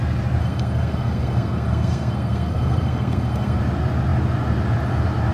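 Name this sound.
tram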